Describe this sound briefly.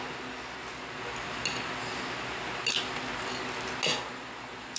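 Metal spoon and fork clinking against a ceramic plate while eating, in irregular sharp taps, several of them ringing briefly.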